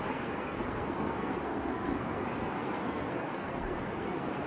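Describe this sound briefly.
Steady, even rushing of fast-flowing water, with no breaks or changes.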